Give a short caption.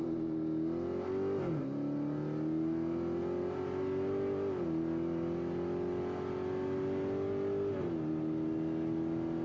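Dodge Charger Hellcat's supercharged 6.2-litre V8 running at a steady pitch.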